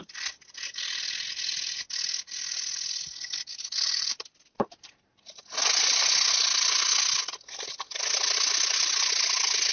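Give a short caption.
220-grit sandpaper wet-sanding the steel jaw of an antique monkey wrench by hand: short runs of quick rasping strokes broken by pauses.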